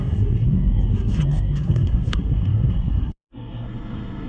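Steady low road-and-engine rumble of a moving car heard from inside, with a few light clicks. It cuts off abruptly about three and a half seconds in, and a quieter steady hum follows.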